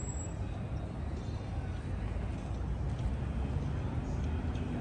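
Busy city street ambience: a steady low rumble of passing traffic.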